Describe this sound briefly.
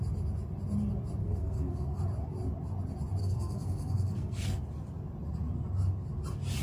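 Graphite pencil scratching faintly on drawing paper in quick, repeated shading strokes.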